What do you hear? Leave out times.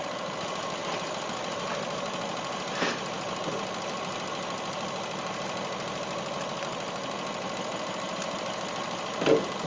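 Ford C-Max 1.6 petrol engine idling steadily.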